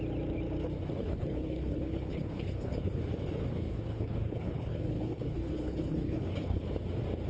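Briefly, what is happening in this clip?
Go-kart engine running, heard from on board.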